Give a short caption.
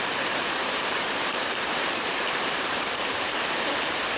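Steady even hiss of rain falling.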